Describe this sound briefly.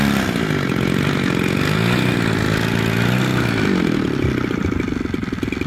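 DLE-55 single-cylinder two-stroke gasoline engine of an 81-inch FW-190 model plane, revving up and down several times as the plane taxis on grass.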